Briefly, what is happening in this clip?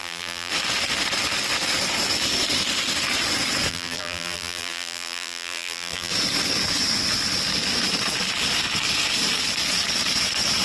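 Bicycle tyres rolling over a crushed-gravel trail: a steady crackling crunch, with a thin steady high tone over it.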